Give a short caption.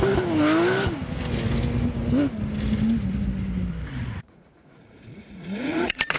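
Rally cars at full speed on loose-surface stages, in several short passes. Engines rev hard and drop through gear changes, over the hiss of tyres and thrown gravel.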